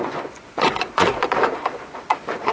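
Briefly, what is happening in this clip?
Fork stirring food in a steel camp cup lined with plastic wrap: soft crinkling and scraping.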